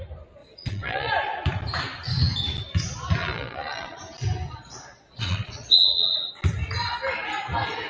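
Basketball bouncing on a hardwood gym floor in a run of thuds, with indistinct voices echoing in the large gym. A short high squeak comes about six seconds in.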